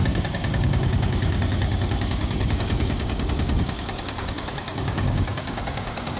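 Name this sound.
dumper engine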